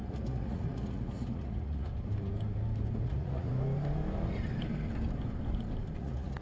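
Rally car engine heard from inside the cabin under hard acceleration. The revs climb from about halfway through, over heavy road and tyre noise, with scattered sharp ticks.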